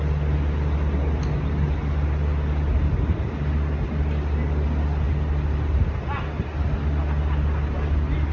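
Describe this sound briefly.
A steady, loud, low mechanical drone.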